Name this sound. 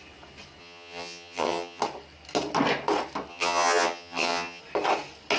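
spatula stirring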